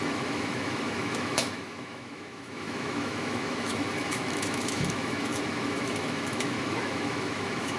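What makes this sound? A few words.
appliance hum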